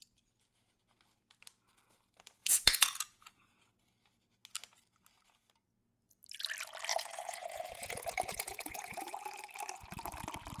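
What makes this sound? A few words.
pouring drink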